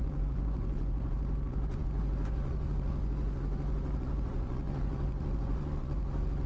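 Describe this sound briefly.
Narrowboat's diesel engine running under way.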